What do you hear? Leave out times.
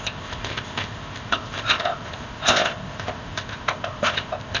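Stainless-steel box grill being unfolded and set up: sheet-metal panels clinking and clanking in scattered knocks.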